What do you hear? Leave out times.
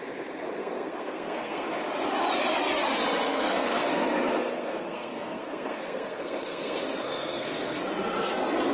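Display-team jet aircraft passing overhead, their engine noise swelling and fading over three passes.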